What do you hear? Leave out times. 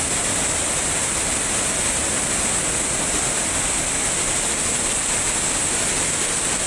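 Floodwater rushing fast across railway tracks: a steady, loud hiss of moving water that does not let up.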